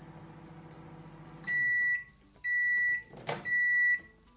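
Breville microwave oven running with a steady low hum that stops about one and a half seconds in as its timer runs out, followed by its end-of-cycle signal: loud, high, evenly pitched beeps about half a second long, three in a row with a fourth starting at the end. A sharp click from the door being opened falls between the second and third beep.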